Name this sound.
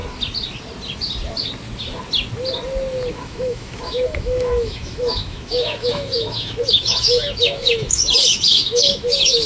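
bird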